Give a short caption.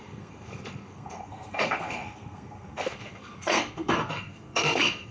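Kitchenware being handled on a counter: several separate clinks and knocks in short bursts.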